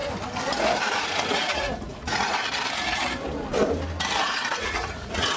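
Metal hoes scraping dirt and gravel off concrete and asphalt in repeated strokes, with clinks of stones against the blades.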